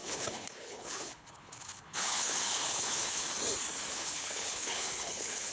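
Keller Leuchttaler, a small ground firework, catching about two seconds in and burning with a steady hiss.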